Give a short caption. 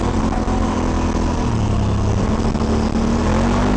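Can-Am Renegade 800R XXC ATV's V-twin engine running loud under way, its pitch rising and falling several times as the throttle comes on and off over the trail.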